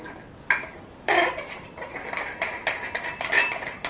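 Squeaking and rubbing as a snug cover is twisted and pushed onto the end of a rifle scope, in a run of short squeaks.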